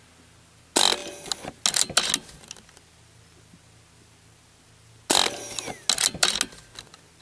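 Two shots from an unmoderated BARRA 1100Z .22 PCP air rifle, about four seconds apart, each a sharp crack followed by a quick run of clicks and rattles.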